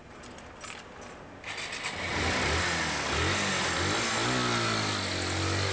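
Small motorcycle engine starting up about two seconds in, then revving and pulling away, its pitch rising in steps as it accelerates.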